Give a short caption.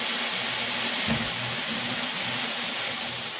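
Electric drill running steadily with a constant high whine as its twist bit bores through PVC pipe.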